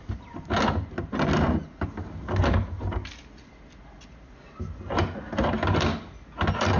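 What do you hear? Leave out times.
Repeated metal clanks and knocks from a homemade rebar door latch being handled and worked, its steel bolt sliding and striking its guides, in bursts with short pauses.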